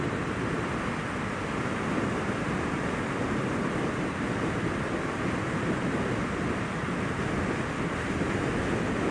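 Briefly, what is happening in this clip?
Suzuki SFV650 Gladius's V-twin engine running at road speed, mixed with wind rush on the microphone; it swells louder and eases off a few times.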